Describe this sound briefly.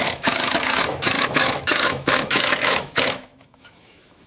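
Woodworking on plywood.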